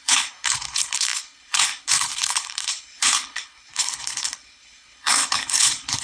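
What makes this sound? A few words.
candy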